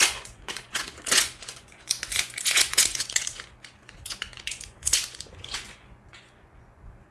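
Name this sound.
plastic wrapping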